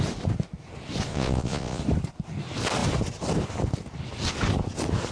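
Swishes of a karate uniform's sleeves as a low block and an inside knife-hand block are repeated, coming as a string of irregular rustles about once a second with a few soft knocks.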